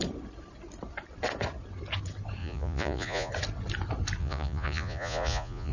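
A person chewing and sucking on spicy braised fish close to the microphone, with irregular wet smacking and clicking mouth sounds. A low steady hum comes in about one and a half seconds in.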